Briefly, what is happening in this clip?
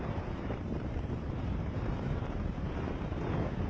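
Engine of a moving police vehicle running at speed, under heavy wind and road rush.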